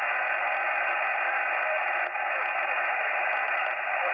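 Steady static hiss from a shortwave receiver tuned in upper-sideband mode to 8033 kHz, heard in a gap between the spoken number groups of a Russian numbers station.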